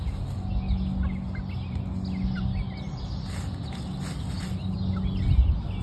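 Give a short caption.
Young hens making short, soft clucks and peeps as they forage.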